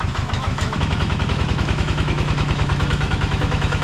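A vehicle engine running steadily with an even, rapid throb.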